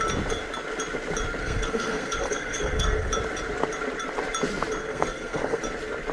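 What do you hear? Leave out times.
A small bell jingling continuously as it is shaken, over the rough rumble of fat-bike tyres rolling down a dirt trail.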